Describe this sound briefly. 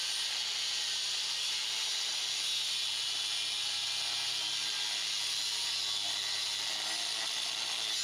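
Corded angle grinder with an abrasive cutoff wheel cutting through 3/4-inch steel threaded rod.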